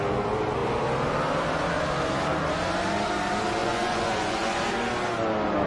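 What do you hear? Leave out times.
MotoGP racing motorcycle engine running at high revs.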